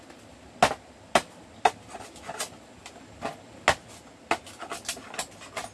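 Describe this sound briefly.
An irregular series of sharp knocks, about two dozen, uneven in spacing and loudness.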